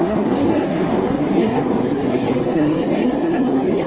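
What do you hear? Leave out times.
Steady, loud running noise heard inside an RER A MI84 electric train: wheels and running gear rumbling on the track, with small clicks and rattles from the car throughout.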